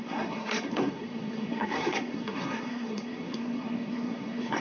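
Cutlery clicking against plates several times while eating: two sharp clicks about a second in, a few lighter ones soon after, another near the end, over a steady low hum.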